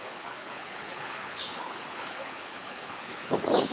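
Steady outdoor background noise with no one close by speaking, a faint short high descending chirp about one and a half seconds in, and voices starting near the end.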